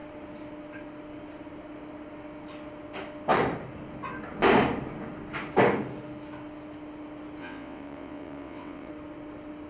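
Heat-seal label press: a steady machine hum, with three loud metal clanks about a second apart near the middle as its parts are worked.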